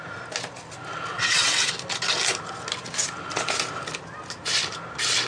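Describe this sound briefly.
Newspaper rustling and being sliced with an M390 steel knife in a series of short, irregular strokes: a paper-cutting test of the edge's sharpness.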